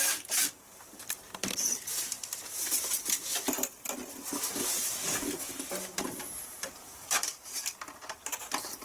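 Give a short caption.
Irregular clicks, knocks and scraping as a diesel air heater unit and its flexible metal exhaust and intake pipes are handled and moved into place.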